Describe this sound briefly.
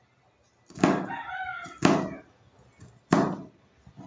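Kitchen knife chopping garlic on a plastic cutting board.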